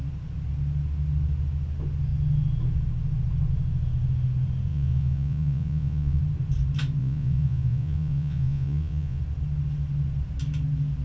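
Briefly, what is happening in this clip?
Diesel-electric Stadler GTW railcar's engine running with a steady low hum while the train stands.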